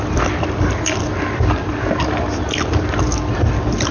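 A person chewing a mouthful of rice and chicken curry, faint, with scattered small wet mouth clicks and a couple of sharper ones about one and a half and three and a half seconds in.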